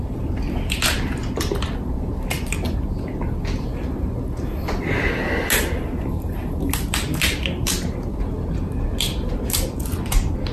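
Crab-leg shells cracking and snapping as they are broken apart by hand: a dozen or so sharp, separate cracks spread irregularly, with soft chewing in between.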